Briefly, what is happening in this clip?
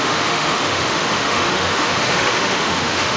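Hand hammer striking metal on an anvil as small forged figurine parts are shaped.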